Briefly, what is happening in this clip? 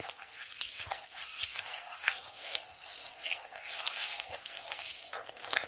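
Silicone spatula stirring milk into finely ground Oreo cookie crumbs in a glass bowl.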